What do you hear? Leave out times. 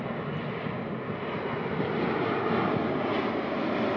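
Large jet airliner flying low overhead: loud, steady jet engine noise that grows louder as the plane comes over.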